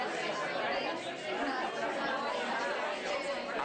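Background chatter of many people talking at once, with no single clear voice.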